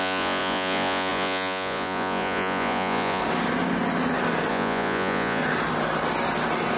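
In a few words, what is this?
engine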